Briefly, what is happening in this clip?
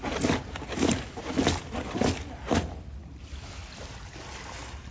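A black plastic tub of freshly caught small fish being jostled by its rim.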